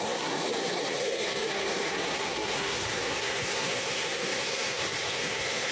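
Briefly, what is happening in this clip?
Lionel O-gauge model train running close past, its wheels and motor making a steady rolling rumble on the metal track.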